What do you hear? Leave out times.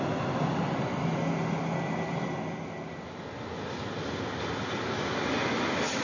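Heavy diesel engines of a Sany crawler excavator and a dump truck running steadily while the truck's raised bed tips out soil.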